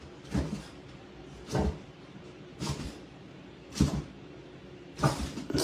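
A dog making short, breathy huffs about once a second, five in all, then a louder burst of hiss near the end.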